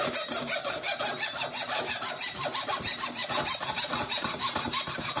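Hand hacksaw cutting through a brass faucet part held in a vise, in quick, even back-and-forth strokes of the blade rasping on the metal.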